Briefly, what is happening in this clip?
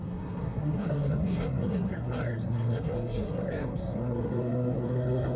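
A 2013 Subaru WRX STI's turbocharged 2.5-litre flat-four, breathing through a Milltek catback exhaust, heard from inside the cabin on the move. The engine pitch rises and falls several times through gear changes.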